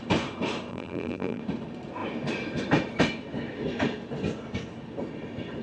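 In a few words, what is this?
train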